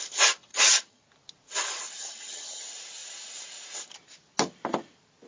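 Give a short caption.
Aerosol spray lubricant hissing through a straw into a door lock mechanism: two or three short squirts.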